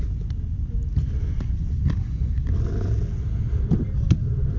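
Steady low rumble of a car driving, with a few sharp knocks and rattles.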